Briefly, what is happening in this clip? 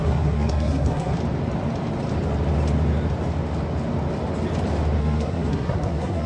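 Scania CN94UB Omnicity single-deck bus under way, heard from inside the passenger saloon: a steady diesel engine drone with road noise, and short rattles and clicks from the bus interior throughout.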